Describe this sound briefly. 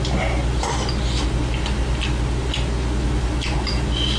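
Metal spoon clinking against a ceramic bowl of pork kimchi stew as it is eaten: several separate sharp clicks.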